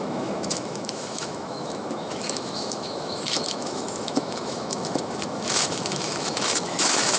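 Crunching and rustling from a person moving about in snow and handling a log: scattered small clicks at first, then a few louder crunches near the end.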